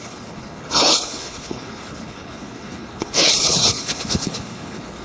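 A man weeping: two short, sharp sobbing breaths or sniffs, one about a second in and a louder one about three and a half seconds in, followed by a few faint catches of breath.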